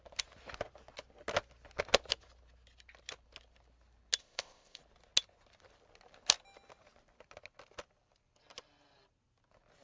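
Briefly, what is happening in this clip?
Old transistor radio static.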